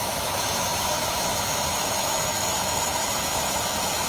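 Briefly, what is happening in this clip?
Homemade turbocharger turbojet running steadily.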